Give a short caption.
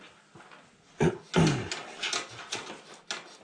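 Network cables being handled and pulled through behind a rack-mounted patch panel: a run of quick rubbing, scraping and light clicking sounds.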